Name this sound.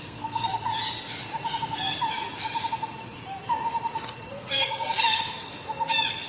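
bird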